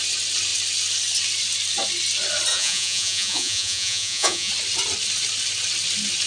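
Vegetables (cauliflower, carrots, green beans and potato pieces) sizzling steadily in ghee in a wok, with a few short scrapes and clicks of the spatula against the pan.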